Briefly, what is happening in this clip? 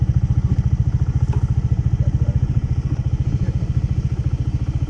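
Motor scooter engine idling steadily close by.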